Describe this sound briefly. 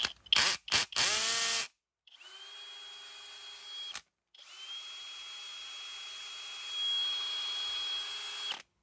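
Brushless motor of a Flex FX1271T 24V cordless hammer drill. It starts with a few short trigger blips, each winding down in pitch.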